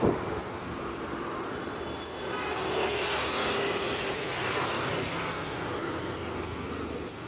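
Road traffic passing close by, with engine hum and tyre noise; one vehicle swells past about two and a half to four and a half seconds in. A brief sharp knock sounds just after the start.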